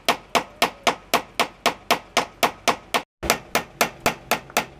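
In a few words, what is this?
hammer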